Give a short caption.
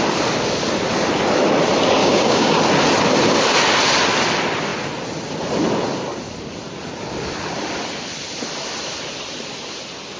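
Ocean waves washing on a shore: a steady rush that swells and ebbs in slow surges.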